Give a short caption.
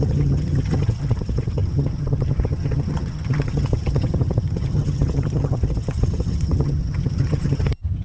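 Loud wind noise buffeting the microphone of a camera carried on a moving bicycle on a gravel road, a steady low rumble.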